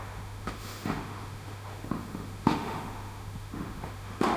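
Tennis balls being struck and bouncing on an indoor court: a few separate sharp knocks, the strongest about two and a half seconds in and near the end.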